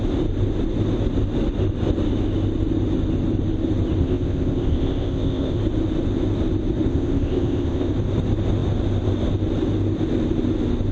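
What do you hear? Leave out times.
Airplane engine and propeller droning steadily in flight, with wind noise over it and no change in power.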